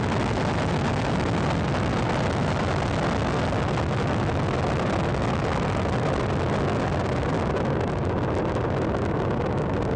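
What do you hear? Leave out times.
Falcon 9 first stage's nine Merlin 1D engines firing during ascent: a steady, dense rumble and hiss.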